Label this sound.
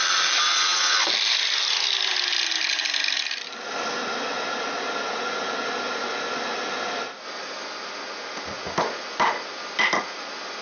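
angle grinder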